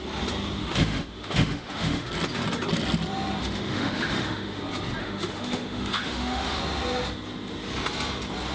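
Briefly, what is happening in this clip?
Juki industrial sewing machine stitching knit fabric.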